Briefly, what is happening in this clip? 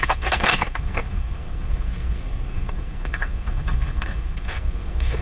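A tarot deck being shuffled by hand, overhand.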